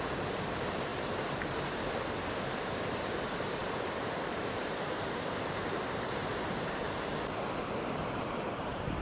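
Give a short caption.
Rushing creek water cascading over rocks, a steady loud roar.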